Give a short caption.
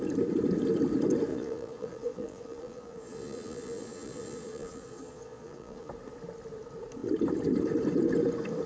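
Scuba diver breathing through a regulator, heard underwater.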